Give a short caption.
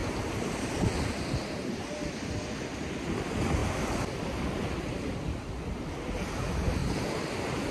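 Waves washing on a beach with wind buffeting the microphone, a steady rushing noise with gusty swells.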